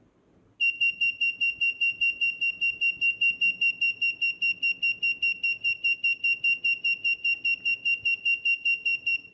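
The Raspberry Pi alarm's buzzer sounding its intruder siren: one high tone beeping rapidly and evenly, about five beeps a second. It starts about half a second in and cuts off shortly before the end as the system is disarmed with the PIN.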